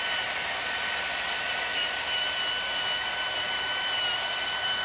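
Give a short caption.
Cordless drill spinning bolts out of the front of an LS V8 engine block, its motor whining steadily in five long runs with short stops between them.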